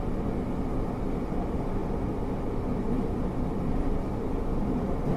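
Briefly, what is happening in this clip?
Interior running noise of a JR Hokkaido 733 series 1000-subseries electric multiple unit under way.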